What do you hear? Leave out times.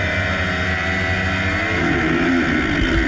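MX1-class motocross bike engine held revving at the starting gate.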